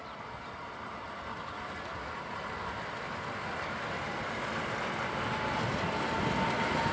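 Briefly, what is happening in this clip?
An EN57AL electric multiple unit pulls away and passes close by, its wheels rumbling on the rails. A whine rises gently in pitch as it gathers speed.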